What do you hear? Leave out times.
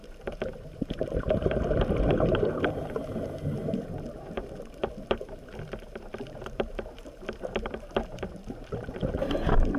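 Muffled underwater sound through a camera housing.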